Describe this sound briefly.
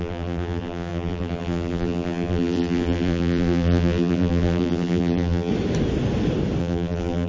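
Ocean surf washing against a rocky shore, with wind buffeting the microphone.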